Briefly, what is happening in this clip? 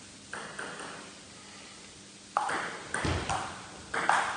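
Table tennis ball striking bats, the table and the floor.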